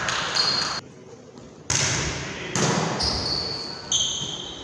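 Volleyball being struck during a rally in a reverberant gym hall: three sharp hits on the ball about a second apart, each ringing on in the hall's echo. Brief high squeaks come between the later hits.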